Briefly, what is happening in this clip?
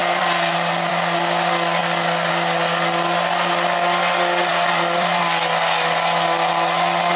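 Electric palm sander running steadily as it sands old paint off a boat's wooden rubbing strip.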